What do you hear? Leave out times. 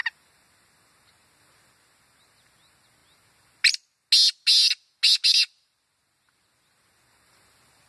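Black francolin calling.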